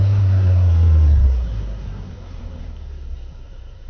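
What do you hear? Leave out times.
Alfa Romeo 147 Twin Spark four-cylinder engine through a FORCE-G aftermarket exhaust. The engine note holds steady.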